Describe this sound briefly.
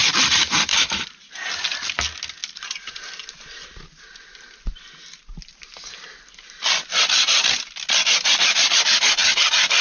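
Small hand saw cutting through a wooden branch in quick back-and-forth strokes, in two main bouts.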